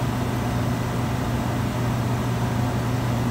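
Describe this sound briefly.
Steady low hum with a faint even hiss: room background noise, with no distinct sounds.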